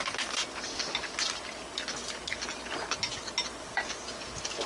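Eating sounds: irregular light clicks and taps of utensils against a dish, with chewing. Two sharper clicks come about half a second in.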